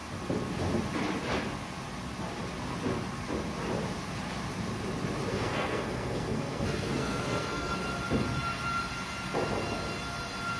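Sawmill infeed conveyors of a MEBOR VC 900 E16 multirip saw line running: chain transfer and powered rollers carrying a board, with clattering knocks over a steady machine rumble. A steady whine joins about six and a half seconds in.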